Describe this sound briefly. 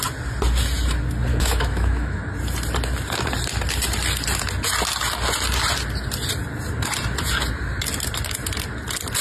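Close-up hand handling of packaging: crinkling plastic wrap, paper rustling and being folded, and small taps and scrapes on a kraft cardboard box. The sound comes in irregular stretches with many small clicks.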